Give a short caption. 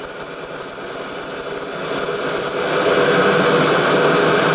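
Milling machine spindle running with a twist drill in its chuck, drilling holes deeper into a brass plate.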